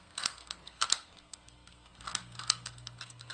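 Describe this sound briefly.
Megaminx puzzle being turned by hand: its plastic faces click and clack in quick bursts of several turns, with short pauses between the bursts.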